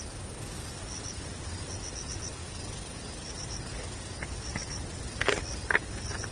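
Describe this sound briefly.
Insects calling.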